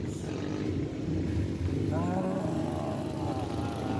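An engine running steadily with a dense low rumble, with a brief vocal sound about two seconds in.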